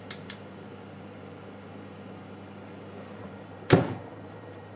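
Door of a Sharp Healsio AX-HC2 steam oven shut with one heavy thud about four seconds in, preceded near the start by two light clicks.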